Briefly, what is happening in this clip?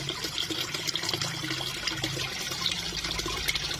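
Koi splashing at the pond surface as they feed on floating pellets: continuous dense splashing with many small spattering clicks.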